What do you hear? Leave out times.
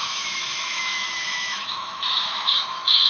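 Small electric gear motor of a remote-control toy CAT skid steer loader whirring as the loader arm raises the bucket.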